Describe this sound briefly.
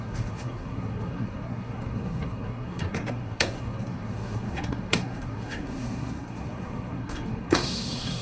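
A stainless pneumatic donut dough dispenser being loaded and worked.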